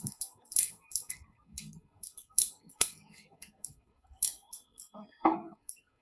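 Light clicks and taps, scattered irregularly, as a puri is rolled out with a rolling pin on a board.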